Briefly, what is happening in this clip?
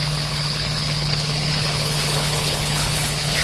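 Small engine of a tracked power wheelbarrow (motorized dumper) running steadily.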